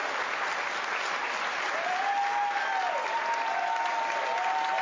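Audience applauding steadily. From about two seconds in, long drawn-out calls from the crowd rise over the clapping, each held and then falling away.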